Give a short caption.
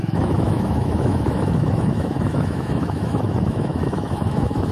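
Motorcycle engine running as the bike is ridden along a rough road.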